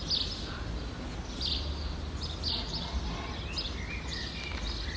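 Small birds chirping repeatedly in short high calls over a steady low outdoor rumble.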